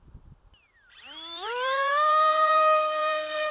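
Electric motor and propeller of a Reptile S800 V2 FPV flying wing whining up in pitch as the throttle comes up for the hand launch, then holding a steady high whine and fading near the end as the wing flies away.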